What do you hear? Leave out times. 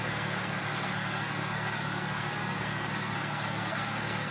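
A fire engine's diesel motor running steadily with an even low drone, driving its pump for the hose streams, with a steady hiss over it.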